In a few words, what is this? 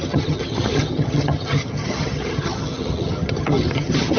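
wiping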